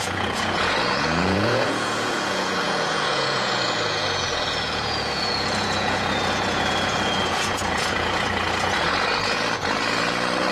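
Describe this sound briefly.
P-pump Cummins 6CTA 8.3 diesel with a 4-inch straight pipe and an HX40 turbo, heard at the exhaust stack while working under load.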